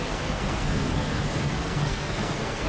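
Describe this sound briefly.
Heavy rain falling on a car's windscreen and body, with low rumbling thunder, heard from inside the moving car. The sound is steady.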